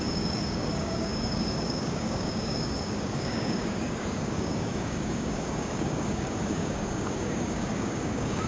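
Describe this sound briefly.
Steady, high-pitched chorus of singing insects, several unbroken tones at once.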